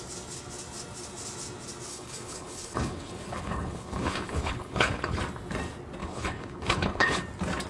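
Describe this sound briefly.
A plastic bag of dried anchovies crinkling and rustling as it is handled.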